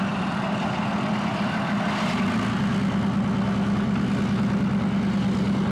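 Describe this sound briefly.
Heavy armoured military vehicle's diesel engine idling steadily, with a constant low hum.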